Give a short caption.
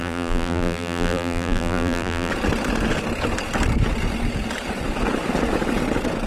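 Mountain bike rolling over rough trail: a steady rumble and rattle of tyres and frame, broken by scattered knocks over bumps, three of them hard.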